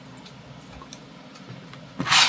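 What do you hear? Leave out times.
Small scattered clicks and taps of painting tools on the desk.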